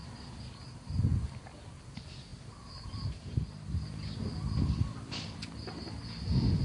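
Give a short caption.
A steady, pulsing high-pitched insect chirp in the background, with several dull low thumps.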